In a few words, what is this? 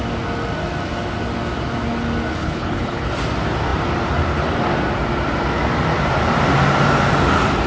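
traffic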